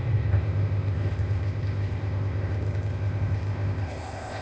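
Electric rotary-blade chicken cutting machine running with a loud, steady hum. About four seconds in, a piece of chicken is pushed into the spinning blade and a rougher cutting noise joins the hum.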